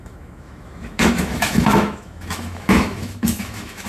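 A cardboard box being cut open with a knife and its flaps pulled apart: scraping and tearing of packing tape and cardboard, with a couple of sharp knocks in the second half.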